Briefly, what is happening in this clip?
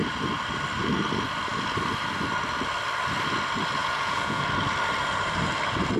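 Kubota tractors' diesel engines running steadily under load as they pull disc ploughs through dry soil, with uneven low rumbling under a steady engine note.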